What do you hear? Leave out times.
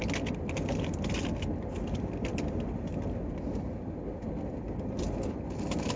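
Steady running rumble of a moving passenger train heard from inside the coach, with occasional crinkles and crackles of a plastic snack packet being torn open and handled.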